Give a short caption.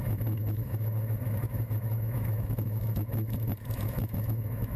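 Loud, steady low rumble of wind buffeting and road vibration picked up by a handlebar-mounted GoPro Hero 2 in its housing while cycling.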